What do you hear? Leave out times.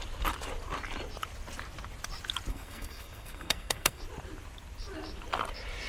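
A person chewing and crunching food close to a clip-on microphone, with scattered small mouth clicks and crackles.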